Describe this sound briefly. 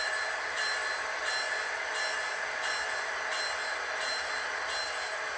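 Model diesel locomotive sound, with the engine running as a steady hiss and hum.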